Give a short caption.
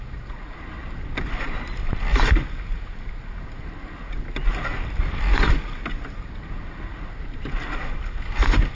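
Single rowing scull at a steady stroke rate of about nineteen strokes a minute.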